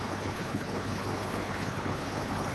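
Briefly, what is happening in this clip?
Steady airport-apron machinery noise: a continuous even roar with a low steady hum, typical of aircraft and ground equipment running at the stand.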